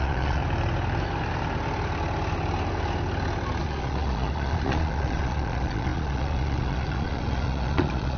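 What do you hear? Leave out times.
Mahindra 575 DI tractor's four-cylinder diesel engine running steadily under load as it pulls a trailer heaped with soil.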